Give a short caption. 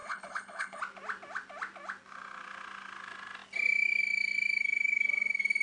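Male Malinois Waterslager canary singing.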